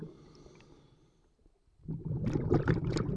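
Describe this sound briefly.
A scuba diver breathing through a regulator underwater, heard from a camera on the diver's own mask: long, loud bubbling exhales alternate with short, quieter inhales in a slow, even cycle, with about five exhale bursts.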